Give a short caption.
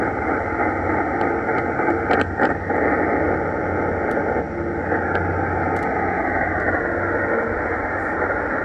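Shortwave radio hiss and static from a Tecsun S-2200x receiver tuned to 4625 kHz in upper sideband, with the UVB-76 'Russian buzzer' faint in the noise floor.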